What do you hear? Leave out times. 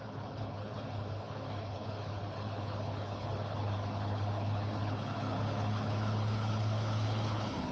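Heavy truck's diesel engine running hard under load.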